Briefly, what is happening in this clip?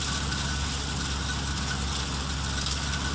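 Peanut threshing machine running steadily as harvested peanut vines are fed in: a constant low mechanical drone with a rushing noise over it, unchanging throughout.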